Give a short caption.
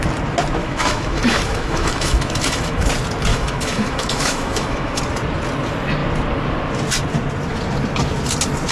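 Dry sticks being handled and laid over a fire bed of ash: scattered light clicks and knocks of wood on wood and stone, with a few sharper knocks now and then.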